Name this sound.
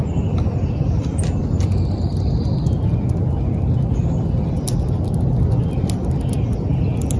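bird feeder ambience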